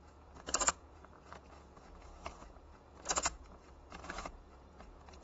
Sound effects > Objects / House appliances
COMCam-Blue Snowball Microphone, CU Canon DL 9000, Focus Lens, In, Out Nicholas Judy TDC
A Canon DL-9000 focus lens zooming in and out.
Blue-brand, foley, out, zoom, camera, Blue-Snowball, canon, dl-9000, focus-lens, lens, focus